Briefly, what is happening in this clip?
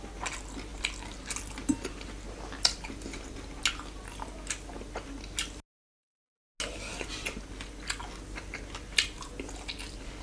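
Close-miked eating with the hand: a man chewing and smacking on mouthfuls of rice and curry, with many short sharp mouth clicks and the squish of fingers mixing rice on the plate.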